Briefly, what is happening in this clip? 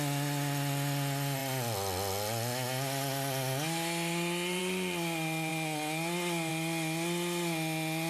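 Professional Stihl chainsaw's two-stroke engine running at full throttle while cutting through a large timber.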